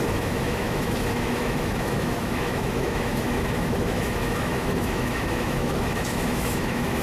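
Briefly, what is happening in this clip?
Cabin noise of a Taiwan Railways EMU800 electric train running at speed.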